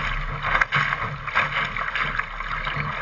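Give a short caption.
Water rushing and splashing along the hull of a Laser sailing dinghy as it moves fast through choppy water. It is a steady wash of spray with many small slaps and crackles of waves hitting the hull.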